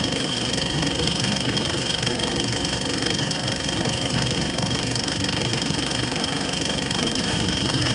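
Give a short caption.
Steady hum and hiss with a few faint, unchanging whining tones and nothing else: the background noise of a silent home-movie transfer.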